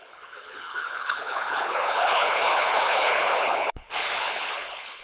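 Rapids of a rocky mountain river rushing over boulders, a steady roar of white water that cuts out for an instant about three and a half seconds in.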